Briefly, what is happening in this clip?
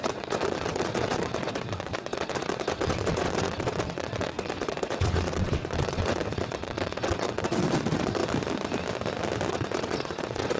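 Fireworks display: a dense, continuous run of bangs and crackling.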